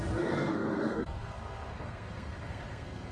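Mine-train roller coaster rumbling along its track with riders' voices over it. The sound cuts off abruptly about a second in, leaving a steady outdoor hubbub of distant voices and low rumble.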